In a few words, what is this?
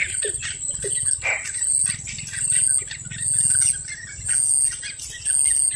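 bird chicks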